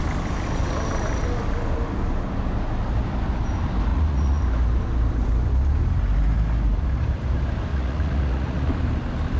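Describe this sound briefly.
Road traffic on a town-centre street: cars and other vehicles passing with a steady low engine and tyre rumble that swells and eases as they go by.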